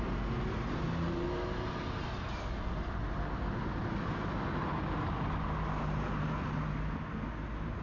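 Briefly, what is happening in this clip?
Road traffic.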